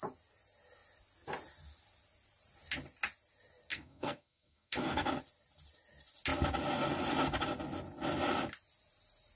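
Handling noise as a small pen-style butane torch is picked up and readied: about half a dozen sharp clicks from about two and a half seconds in, then a couple of seconds of rubbing and scraping.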